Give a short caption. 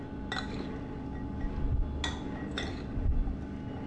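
Metal spoon clinking against a glass mixing bowl while stirring a chunky boiled black chickpea chaat.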